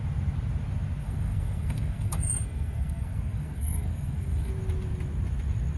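Low, gusting rumble of wind buffeting the microphone, with one brief click a little under two and a half seconds in.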